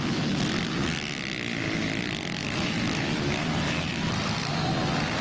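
Several small pit-bike engines racing, revving hard, their pitch rising and falling over each other as riders work the throttle.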